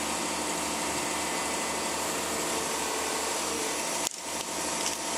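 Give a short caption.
Felling excavator with a Westtech felling grapple at work: the diesel engine and hydraulics run steadily under dense cracking, snapping and rustling of wood and branches as the grapple grips and drags felled trunks.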